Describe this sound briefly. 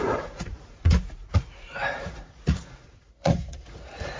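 Irregular knocks and short bursts of scraping or rustling.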